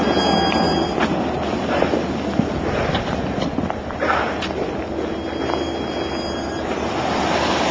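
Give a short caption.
An electric-converted Jeep drives across snow, its tyres crunching.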